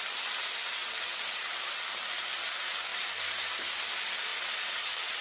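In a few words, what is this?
frying food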